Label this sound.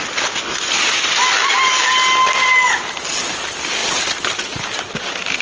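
rooster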